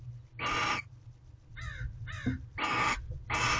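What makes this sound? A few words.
barn owl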